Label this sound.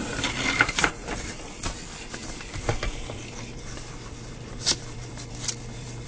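handling noise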